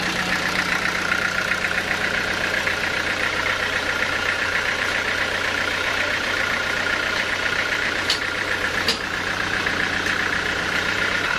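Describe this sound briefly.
Stationary engine that powers a home-built bandsaw mill, running steadily with an even drone and a high whine.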